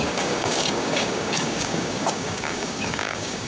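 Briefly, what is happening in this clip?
Hard-soled boots walking on stone paving: a scattered run of footsteps and clicks.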